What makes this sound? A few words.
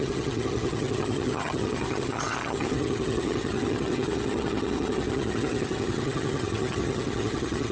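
engine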